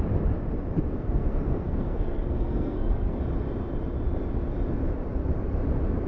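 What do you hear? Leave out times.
Wind rumbling and buffeting on the microphone of a moving Honda Grazia 125 cc scooter, with the scooter's engine running steadily under it at cruising speed.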